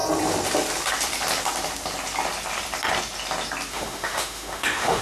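Cut green beans sizzling and crackling in hot oil in a stainless steel pan, starting as they are tipped in, with one sharp click about three seconds in.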